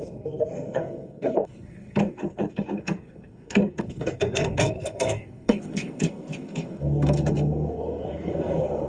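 Hand socket ratchet clicking in quick runs as the roller-bracket nut of a SuperSpring helper spring is tightened onto a van's rear leaf spring, with metal knocks from the bracket. A steady low hum for about two seconds near the end.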